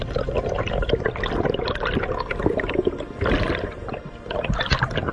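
Sea water sloshing and gurgling, with many small clicks of splashes and bubbles.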